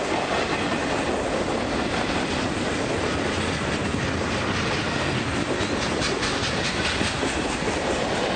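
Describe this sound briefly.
Freight cars of a mixed manifest train rolling past: a steady, loud rumble of steel wheels on rail with a continuous clickety-clack of wheels over the track.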